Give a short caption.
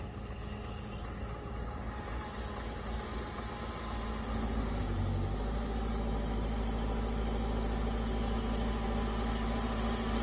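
Heavy earthmoving machine's diesel engine running steadily, growing louder.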